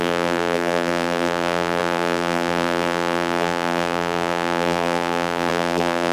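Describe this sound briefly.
Steady, unbroken rushing of running water, as in a used offset plate reprocessing machine washing the aluminium plates.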